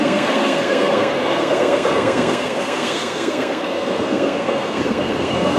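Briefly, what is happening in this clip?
Cars of a long intermodal freight train rolling past at close range: a steady rumble of steel wheels on rail with occasional clacks, and a steady high-pitched wheel squeal running through it.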